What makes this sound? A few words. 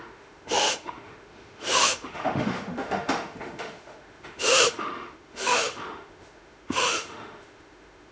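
dog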